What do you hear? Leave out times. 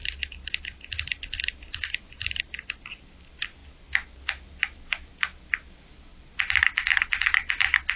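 Typing on an SPM AL66A full-aluminium 66-key mechanical keyboard with high-PBT keycaps: a fast stream of key clacks.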